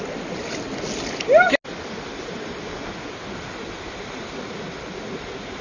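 Steady wash of ocean surf breaking on the beach, with wind noise on the microphone. About one and a half seconds in a short rising-then-falling cry is heard, and the sound cuts out abruptly at an edit just after it before the surf resumes.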